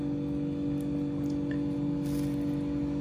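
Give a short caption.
A steady low hum of a few unchanging tones.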